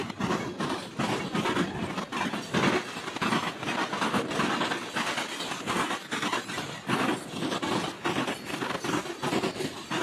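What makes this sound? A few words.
freight train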